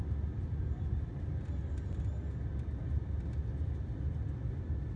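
Steady cabin noise inside an Airbus A320 airliner in flight: an even, deep rumble of the engines and the airflow past the fuselage.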